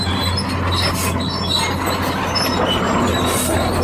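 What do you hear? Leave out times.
Diesel engines of crawler excavators and a dump truck running under load, a steady low drone, while rock is dug and loaded, with scattered clanks and high-pitched metallic squeaks.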